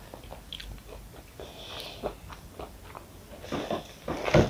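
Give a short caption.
Crunching and chewing of crispy fried chicken: quiet, irregular crackles and mouth sounds.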